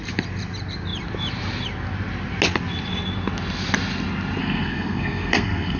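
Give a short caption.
Cricket bat striking the ball in batting practice.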